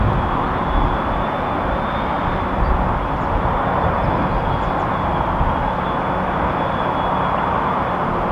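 Claas Jaguar forage harvester chopping grass for silage, its engine and chopping gear running steadily alongside the tractor and trailer taking the crop, with a faint steady high whine.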